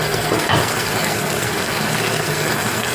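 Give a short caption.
Sliced onions and raisins with sugar sizzling faintly in oil over low heat as they caramelize.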